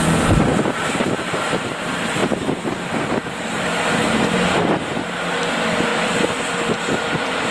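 GWR Networker Turbo diesel multiple unit passing close: a low diesel engine drone at first, then a loud rush of noise with rapid clatter of wheels over rail joints.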